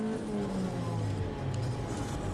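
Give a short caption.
Car engine accelerating.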